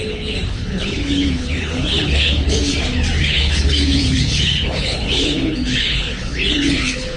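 Many caged birds chirping steadily, with short low cooing calls mixed in, over a low rumble.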